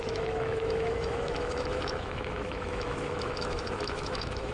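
Navee N65 electric scooter's 500 W hub motor whining at a steady pitch while cruising, over a low rumble of wind and tyre noise on the road.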